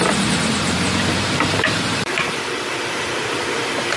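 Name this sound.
workshop handling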